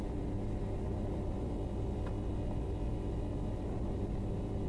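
Steady low background hum, with a faint click about two seconds in.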